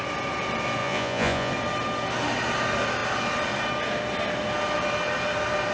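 Haas ST-20 CNC lathe, powered up and idle, giving a steady mechanical hum with a few steady whining tones in it. A single sharp click comes about one and a half seconds in.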